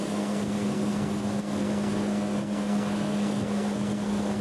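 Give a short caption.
A machine running steadily.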